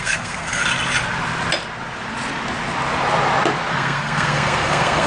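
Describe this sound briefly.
Battery terminal brush twisted back and forth inside a battery cable clamp to clean it.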